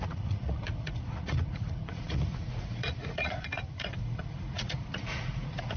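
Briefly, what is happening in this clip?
Irregular clicks and light metallic clinks of a wrench turning out a 14 mm bolt on a car's steering column, over a steady low hum.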